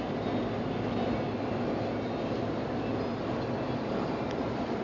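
Steady rush of wind through the open side window of a moving car, mixed with the car's road noise.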